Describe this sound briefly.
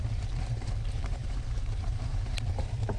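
Steady low rumble of wind on the microphone and bicycle tyres rolling on a gravel road, with a few sharp clicks from gravel and rattling gear.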